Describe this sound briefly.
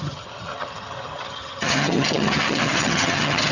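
Tractor pulling a hay baler, its engine and baler running.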